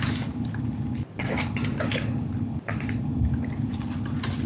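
Pages of a photo book being turned and handled, a few short crackly rustles over a steady low hum, heard through a video call's microphone.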